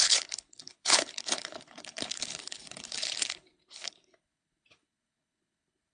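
A foil trading-card pack wrapper (2024 Panini Luminance Football hobby pack) being torn open and crinkled by hand, in loud ragged bursts of tearing and crumpling for about four seconds. A last short crinkle and a faint click follow before it goes quiet.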